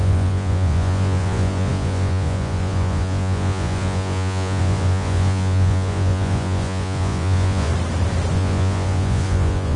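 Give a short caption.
Steady wash of wind and choppy waves, with a constant low rumble underneath and no distinct events.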